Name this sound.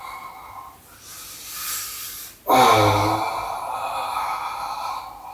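sigh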